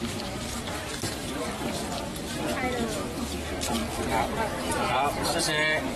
Namen holiday flower market - Packing with the newspaper
Packing with the newspaper in the market. 老闆使用報紙包裝盆栽
Tainan City, Taiwan, 3 May 2014